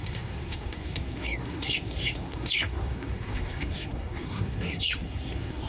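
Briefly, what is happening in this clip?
Budgerigars chirping and chattering in short, scattered high-pitched calls.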